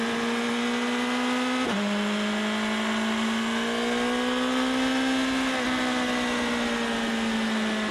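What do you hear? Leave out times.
BMW S1000R inline-four with an Akrapovič exhaust under way. The engine rises and falls in pitch early on.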